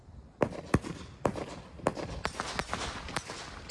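Consumer fireworks going off: a quick, uneven series of about eight sharp bangs, roughly two a second, with a hissing crackle between them.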